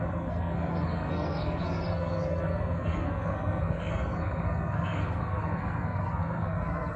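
Steady outdoor background noise with a low hum, and a few faint high bird chirps about a half to four and a half seconds in.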